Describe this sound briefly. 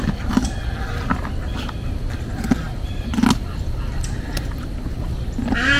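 A few sharp clicks and crunches.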